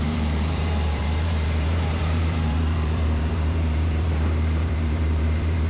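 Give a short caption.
An engine running steadily, with several sharp metallic clanks.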